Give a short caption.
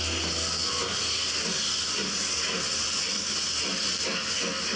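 Steam locomotive hissing steadily as steam escapes, with a steady low hum underneath.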